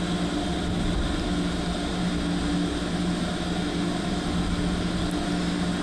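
Steady low hum over an even hiss, unchanging throughout.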